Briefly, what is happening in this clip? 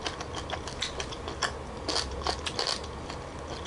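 Close crunching and crackling of a steamed tiger prawn's shell: irregular sharp crunches as the prawn is bitten and chewed.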